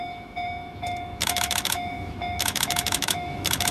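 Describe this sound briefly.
A level-crossing bell rings in steady, evenly spaced strokes.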